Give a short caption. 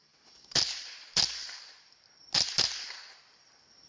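Steady chirring of night insects with faint sniffing and rustling of feral pigs.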